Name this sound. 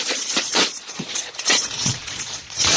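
plastic bag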